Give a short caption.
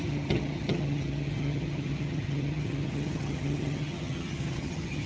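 Construction-site and traffic noise.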